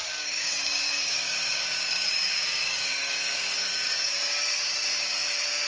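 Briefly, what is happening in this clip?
Angle grinder with a thin cut-off disc, about a millimetre thick, cutting a slot into a metal rod clamped in a vise. It comes up to speed at once and runs loud and steady under load.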